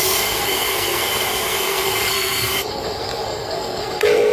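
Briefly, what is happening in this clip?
Small electric motors of radio-controlled construction models whining.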